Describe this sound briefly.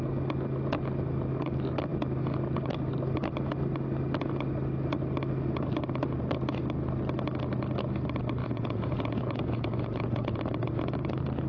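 Snowmobile engine running steadily at low trail speed.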